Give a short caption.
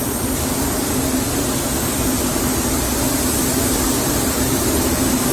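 Gravity-feed paint spray gun hissing steadily as compressed air atomizes primer, with a steady low hum underneath.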